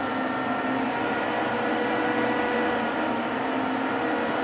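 Steady electrical hum and whine from a powered-up inverter welding machine under test, with several steady tones; one tone shifts slightly higher about a second in.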